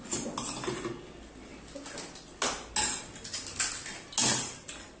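A metal spoon clinking and scraping in a steel bowl and against dishes while pani puris are filled and dipped, with a few sharp clinks, the loudest about four seconds in.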